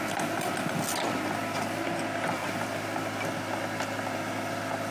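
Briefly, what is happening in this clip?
Mitsubishi BD2H crawler bulldozer's diesel engine running steadily under load.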